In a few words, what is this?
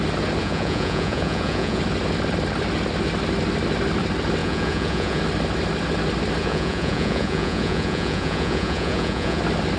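aircraft engine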